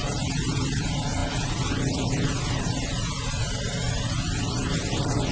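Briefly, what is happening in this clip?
Steady hiss with a low hum, its tone slowly shifting and swirling; no sound from the cat.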